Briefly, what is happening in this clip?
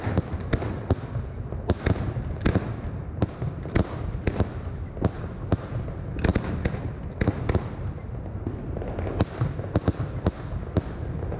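Aerial fireworks display: a rapid, irregular run of sharp bangs from shells bursting, one after another, over a continuous low rumble.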